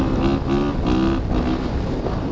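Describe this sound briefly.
Honda CRF450RX dirt bike's 450 cc single-cylinder four-stroke engine being ridden hard, its pitch climbing and dropping again and again as the throttle is worked, with quick runs of rising revs.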